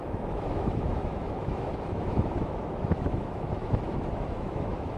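Car driving along the road, a steady low rumble of road and engine noise with wind buffeting the microphone.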